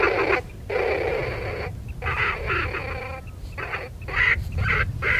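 Repeated pitched animal calls in bursts: a longer call about half a second in, then shorter calls coming about two to three a second toward the end. Underneath is a steady low rumble of wind on the microphone.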